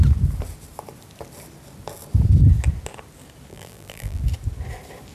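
Three dull low thumps about two seconds apart, with faint handling rustles and clicks, as pins are pressed through a jersey into a foam pin board inside a display case.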